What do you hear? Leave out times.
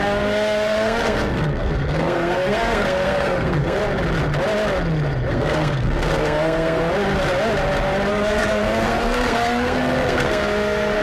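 Rally car engine heard from inside the cabin at full stage pace, its revs climbing and dropping over and over with gear changes and lifts. Constant gravel and road noise runs underneath.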